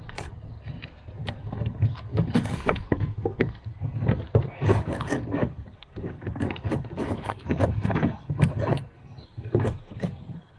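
Irregular clicks, knocks and rattles of a camera extension arm being handled and fitted into the gear track of a plastic fishing kayak.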